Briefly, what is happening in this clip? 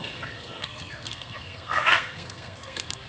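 Chickens clucking.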